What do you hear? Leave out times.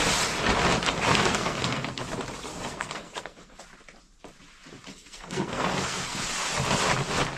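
Domestic chickens clucking.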